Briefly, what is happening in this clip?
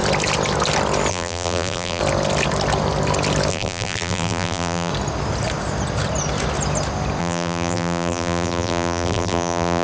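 Water splashing and trickling as bowlfuls of common carp fry and pond water are poured into a water-filled styrofoam cooler.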